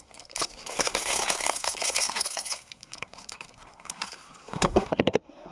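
Hard-bodied fishing lures and their treble hooks clinking and rattling against each other and the compartments of a clear plastic tackle box as it is rummaged through. A quick run of sharp plastic clicks comes about four and a half seconds in, as the box's lid is snapped shut.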